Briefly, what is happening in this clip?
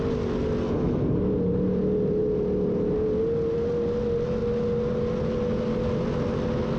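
Sport mod dirt-track race car's V8 engine heard from inside the cockpit at racing speed.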